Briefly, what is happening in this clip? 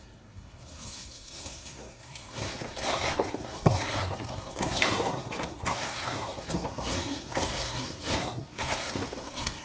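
Hands tossing and mixing shredded raw cabbage and carrot in a large metal basin: irregular crisp rustling and crunching made of many small clicks.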